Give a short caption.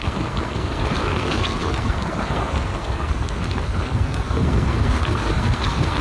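Steady water noise, an even rushing and sloshing with no distinct events.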